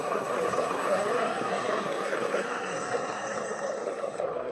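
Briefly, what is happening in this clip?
Radio-controlled model construction trucks running: a steady motor and engine noise that swells and eases slightly.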